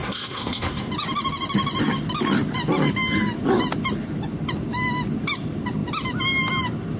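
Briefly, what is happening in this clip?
German Shepherd puppies, about seven weeks old, yelping and whining in high-pitched cries as they wrestle in play. One rising-and-falling whine comes first.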